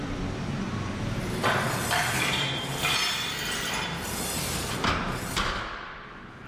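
Barbell and iron weight plates clanking: a handful of sharp metallic knocks, the two loudest about five and five and a half seconds in, over a steady low hum.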